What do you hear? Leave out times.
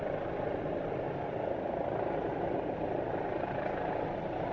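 Helicopter coming in to land close by.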